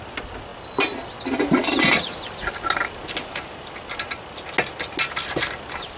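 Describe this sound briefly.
Scattered clicks, taps and knocks of a 1993 Chevy K3500's air cleaner housing being handled and seated onto the throttle body by hand.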